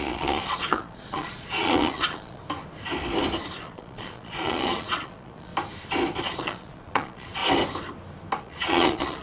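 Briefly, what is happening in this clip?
A metal spokeshave cutting shavings off the edge of a wooden board, rounding it over stroke after stroke.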